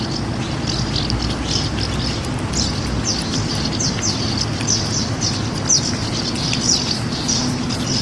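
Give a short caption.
A cat eating wet food from a plastic tub: rapid, wet chewing and smacking clicks, over a steady low hum.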